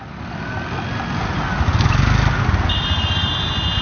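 Road traffic fading in: a vehicle engine running with a low, pulsing rumble. About two and a half seconds in, a steady high-pitched beep lasts about a second and a half.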